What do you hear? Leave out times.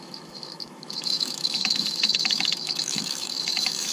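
Penn Battle 5000 spinning reel being cranked, a steady gear whir with rapid small clicks, as a small striped bass is reeled in on the line.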